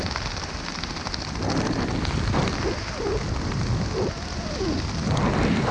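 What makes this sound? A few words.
aircraft motor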